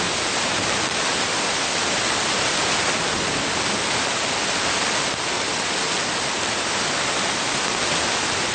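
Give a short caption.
Heavy rain falling steadily on pavement.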